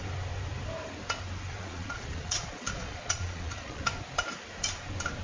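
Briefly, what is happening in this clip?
Peanuts frying in a little oil in an aluminium kadhai, stirred with a perforated steel slotted spoon: irregular clicks and taps of the spoon on the pan over a light sizzle and a steady low hum.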